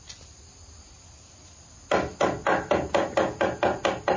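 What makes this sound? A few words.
wood strikes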